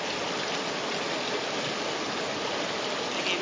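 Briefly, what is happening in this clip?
Shallow rocky river rushing steadily through rapids.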